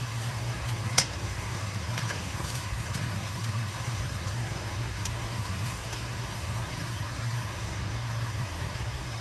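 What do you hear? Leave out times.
Hot oil sizzling in a wok with samosas frying in it, with scattered crackles and pops of spitting oil over a steady low hum.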